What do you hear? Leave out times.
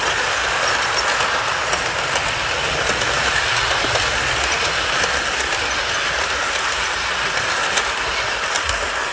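HO scale model trains running on sectional track.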